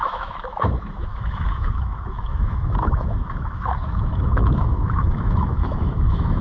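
Water lapping against a fishing kayak's hull with wind buffeting the microphone, a steady low rumble that grows a little louder in the second half, with a few light knocks.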